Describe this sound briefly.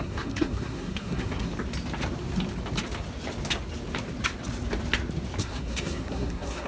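Crowd of commuters on the move in a subway station.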